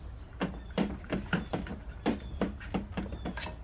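Sharp plastic clicks and knocks, about a dozen at uneven intervals, as a moulded plastic connector is pried and worked loose from the top of a sealed lead-acid battery.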